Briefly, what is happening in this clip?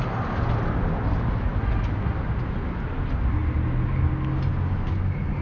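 Street ambience.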